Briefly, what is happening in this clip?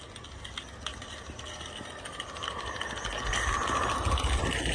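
A 16 mm-scale garden railway train of coaches running past close by, its wheels clicking and rattling over the track.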